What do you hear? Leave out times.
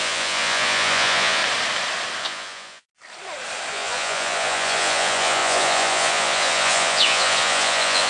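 Outdoor ambience: a steady rushing hiss with a few faint, short, high falling chirps.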